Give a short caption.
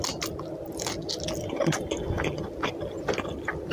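Close-up mukbang eating sounds: wet chewing and lip-smacking of rice and fish curry eaten by hand, with frequent sharp mouth clicks, and fingers squishing rice into the gravy.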